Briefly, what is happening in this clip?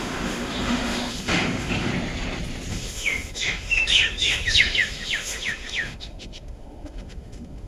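Birds chirping over farmyard ambience.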